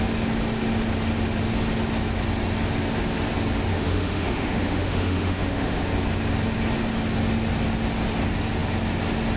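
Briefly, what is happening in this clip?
Sea Ray cruiser running at speed on open water: a steady engine drone and hum under a constant rush of wind.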